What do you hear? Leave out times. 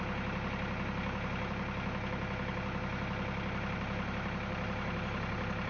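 Compact tractor's diesel engine running at a steady speed while the loader works.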